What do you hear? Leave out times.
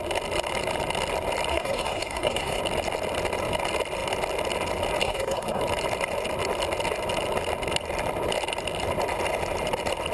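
Steady, muffled rush of wind and trail rumble from a mountain bike rolling down a dirt trail, picked up by a GoPro camera clamped to the handlebar.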